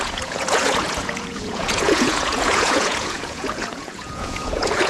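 Lake water sloshing and splashing irregularly in the shallows.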